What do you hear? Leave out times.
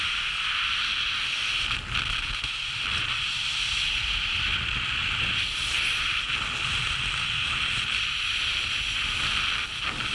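Airflow rushing steadily over a body-worn camera's microphone in a speed-flying descent, a continuous loud rush with a low rumble of wind buffeting that swells and dips.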